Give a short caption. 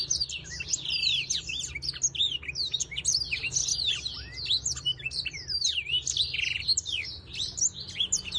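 Black-throated canary singing: a long, unbroken run of fast, high twittering chirps and trills.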